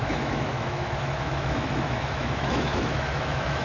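KiHa 281 series diesel express train running: a steady low diesel engine drone under wheel and rail noise.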